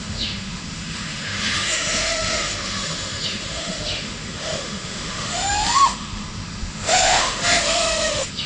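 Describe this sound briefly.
Five33 Switchback Pro 5-inch FPV quadcopter, on 6S with T-motor 2208 motors and 5-inch props, flying past.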